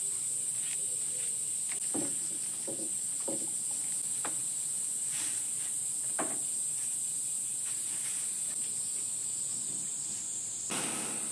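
Summer insects making a steady high-pitched drone, with a few light knocks from about one and a half to six seconds in and a brief rustle near the end from someone handling things on the deck.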